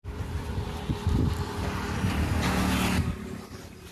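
A motor running with a low rumble and a steady hum. A louder rushing noise joins it for about half a second near three seconds in, then the sound drops back.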